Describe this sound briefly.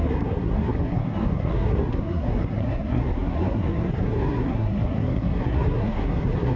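Alfa Romeo 33 driving at road speed: a steady rumble of engine, tyre and wind noise, with wind buffeting the microphone.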